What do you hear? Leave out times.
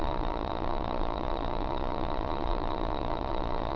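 A 2014 Volvo D13 inline-six diesel engine idling steadily, with a thin, steady high whine over the engine note.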